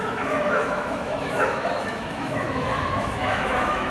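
A small dog barking as it runs an agility course, with human voices.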